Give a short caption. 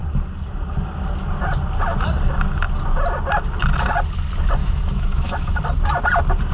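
Motorized outrigger fishing boat under way: the engine drones steadily, with water and wind rushing past the hull.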